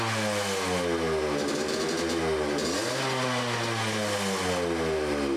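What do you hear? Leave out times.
Yamaha RX100's 98 cc air-cooled two-stroke single running just after its exhaust leak repair.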